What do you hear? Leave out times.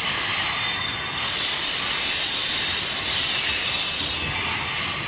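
Freight train of autorack cars rolling through a curve, the steel wheels squealing against the rail in high, shifting tones over a steady rumble of wheels on track. The squeal is loud, easing briefly now and then before picking up again.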